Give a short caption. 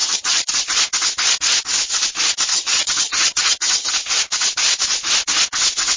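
Dense, steady crackling and rustling noise made of many irregular sharp clicks, starting abruptly at the opening.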